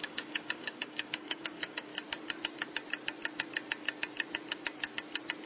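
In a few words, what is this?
clock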